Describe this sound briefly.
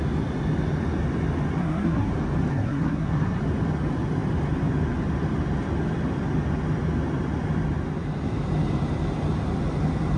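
Steady cabin noise inside a Boeing 757-200 airliner, a low, even rumble of engines and rushing air heard from a window seat.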